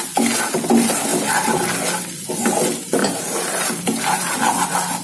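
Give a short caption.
Wooden spatula stirring and scraping besan (gram flour) as it roasts in ghee in a non-stick pan over a low flame, with faint sizzling.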